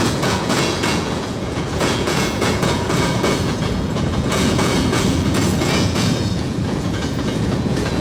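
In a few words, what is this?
freight train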